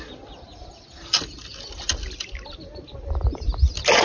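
A sharp click about a second in, then a hooked northern pike (jackfish) splashing at the surface near the end.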